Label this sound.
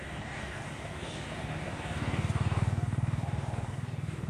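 motorcycle engine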